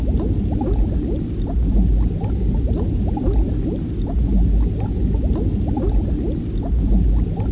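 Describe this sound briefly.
Underwater ambience.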